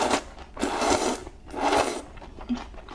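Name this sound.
noodle slurping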